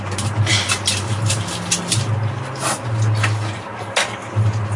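Crisp puri shells cracking and crunching as they are broken open and eaten: a scatter of short sharp cracks, the loudest about four seconds in, over a low hum.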